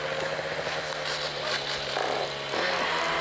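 Motorbike engine running at a steady speed, its pitch easing slightly lower, then changing about two and a half seconds in.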